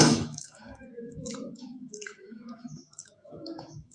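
Eating by hand at the table: a man chewing, with many small wet mouth clicks and soft squishing as his fingers work rice and egg curry on a steel plate. A short, loud noise comes right at the start.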